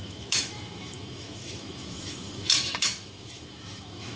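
Silicone pastry brush tapping against the egg bowl and the baking tray while egg wash is brushed onto cinnamon-roll dough: a few sharp light clicks, one about half a second in and two close together about three seconds in, over faint room noise.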